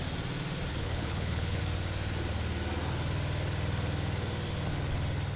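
Undersized engine that powers the silo doors' hydraulic system running steadily with a low hum and hiss. It cuts off abruptly just before the end.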